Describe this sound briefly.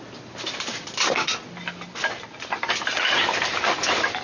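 Small tree branches being cut to length by hand. Three sharp snaps as the cuts go through.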